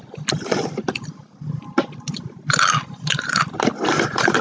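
A person chewing crunchy food right at the microphone: irregular crunches and wet mouth clicks.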